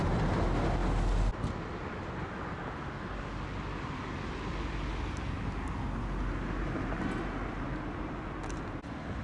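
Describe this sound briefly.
Road traffic: cars passing along the street.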